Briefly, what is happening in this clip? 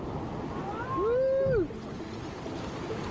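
River rapids rushing steadily during white-water rafting.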